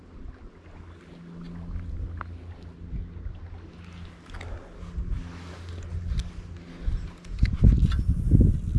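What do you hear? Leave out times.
Bass Pro Shops Micro Lite Elite spinning reel cranked to retrieve a lure, a steady low whirr.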